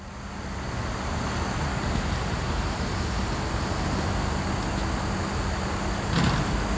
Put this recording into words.
Riverside Park, Birds singing, Zoom H4n +Rode NT4